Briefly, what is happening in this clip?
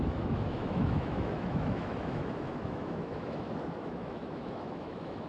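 Rushing whitewater of Class I river rapids around a canoe, with wind buffeting the microphone.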